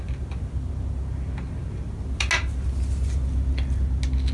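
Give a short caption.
Small metallic clicks and taps of a feeler gauge blade and screwdriver working against a Classic Mini rocker arm while the tappet clearance is adjusted.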